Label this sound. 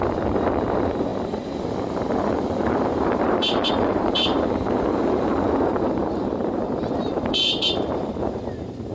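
motorcycle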